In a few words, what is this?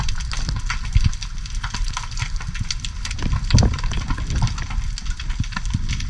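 underwater bubbles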